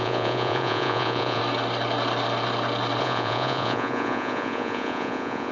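Belt-driven drill press running at low speed, its 1/4-inch twist bit cutting through stacked quarter-inch steel plates: a steady motor hum under the cutting noise, which shifts slightly about four seconds in.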